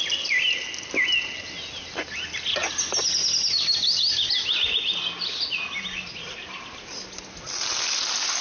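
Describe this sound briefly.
Outdoor wildlife ambience.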